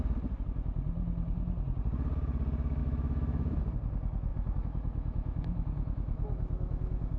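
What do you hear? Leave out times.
Honda CB500X's parallel-twin engine running at low revs as the bike rolls slowly, its pitch rising and falling a few times with the throttle.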